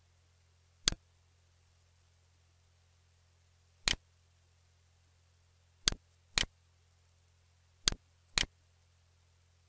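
Computer mouse clicks, six in all, single ones followed by two quick pairs, over a faint steady low hum.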